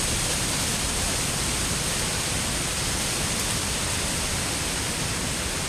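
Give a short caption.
Steady rushing noise of a waterfall, an even wash of sound with no breaks.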